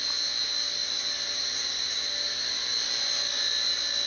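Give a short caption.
Blade Nano CP S micro collective-pitch RC helicopter hovering under its six-axis stabilization, its motor and rotors giving a steady high-pitched whine.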